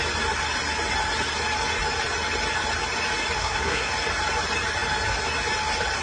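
KitchenAid tilt-head stand mixer running steadily, its motor humming and its flat beater turning through thick banana bread batter as crushed pecans are mixed in.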